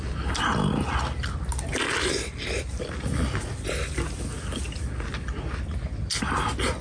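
Close-up, wet chewing of a mouthful of fresh sliced chili peppers and rice noodles, in irregular bites, with a sharp click about five and a half seconds in.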